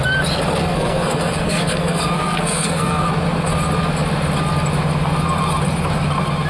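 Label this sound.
dump truck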